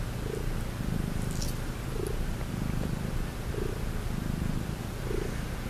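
Domestic tabby cat purring steadily as its head is stroked, a low rumble that swells with each breath about every second and a half.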